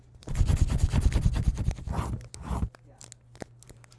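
A pencil scribbling on paper: quick scratchy strokes, dense for about two and a half seconds, then a few last scratches.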